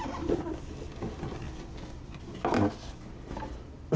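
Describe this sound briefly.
Cardboard game box lid being worked off a tight-fitting box.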